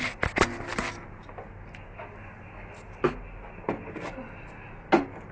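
Scattered sharp knocks and clinks from handling kitchen containers and the phone, a cluster of them about half a second in and a few more later, over a steady low hum.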